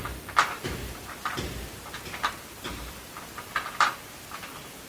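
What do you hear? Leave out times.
Budgerigar on the cage floor pecking at and nudging its plastic toy balls.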